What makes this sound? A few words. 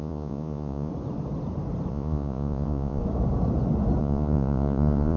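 jet airliner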